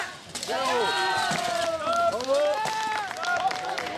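Several voices shouting and calling over one another during an armoured fight, with light metallic clinks and knocks of steel plate armour and weapons, more of them near the end.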